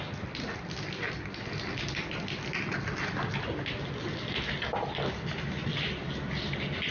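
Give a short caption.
Cooling tower water falling and splashing with a steady rain-like hiss and scattered sharp crackles, over a low steady hum.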